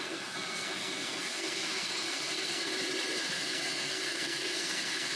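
MakerBot Replicator 3D printer running mid-print: a steady whir from its fans with a faint wavering hum from the motors moving the extruder head.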